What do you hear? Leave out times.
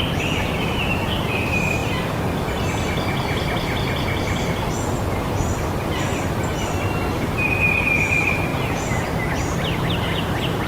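Outdoor bird chorus.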